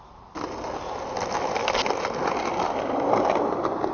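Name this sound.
skateboard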